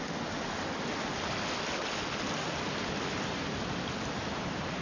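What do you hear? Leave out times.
Sea surf washing over a rocky, kelp-covered reef, with wind buffeting the microphone.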